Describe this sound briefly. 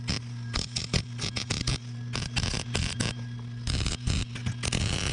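Wire-feed welder arc crackling in a string of short bursts as weld is built up inside a snapped steel pipe-fitting stub in a hydraulic control valve.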